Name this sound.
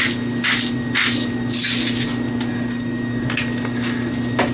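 spice grinder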